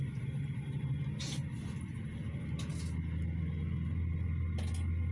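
Cabin noise inside a GAZelle Next minibus on the move: a low engine and road drone, with a few short rattles from the body. About halfway through the drone drops lower and becomes steadier.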